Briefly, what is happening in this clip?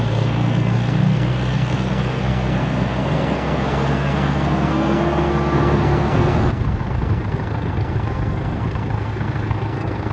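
2007 Kubota M7040 tractor's four-cylinder Kubota diesel engine running as the tractor drives past on gravel, with the noise of the tyres rolling over the stones.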